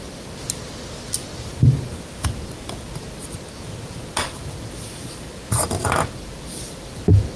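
Scattered small clicks and a few soft knocks of a 3D-printed plastic macro ring being twisted off a Canon EOS 70D's lens mount and set down on a wooden board. The sharpest click comes a little past four seconds in, with a quick run of clicks around six seconds.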